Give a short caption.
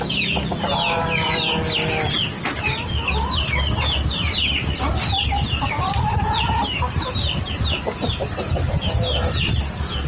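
Free-range chickens clucking and calling while they forage, over a steady stream of short high chirps. Three longer drawn-out calls stand out.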